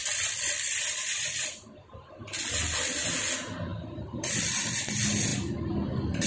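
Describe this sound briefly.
Gasless flux-core MIG welding arc from a Daiden MIGI 130 welder.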